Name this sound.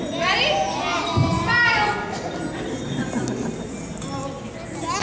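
children's voices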